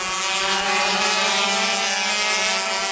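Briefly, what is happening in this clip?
A pack of racing pocket bikes, their small two-stroke engines buzzing at high revs with several engines overlapping, each rising and falling in pitch as the riders open and close the throttle through the corners.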